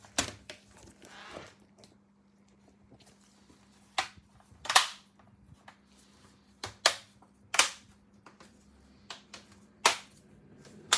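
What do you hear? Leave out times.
Sharp plastic clicks and snaps from the Asus X453M laptop's top case as it is pressed down around the keyboard and palm rest and its clips snap into place.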